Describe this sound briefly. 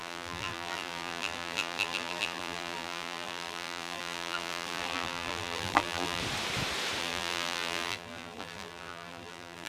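Minced lamb frying in a large metal pan with a steady sizzling hiss.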